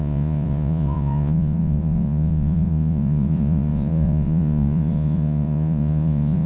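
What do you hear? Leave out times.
Bus engine and drivetrain heard from inside the passenger cabin while moving.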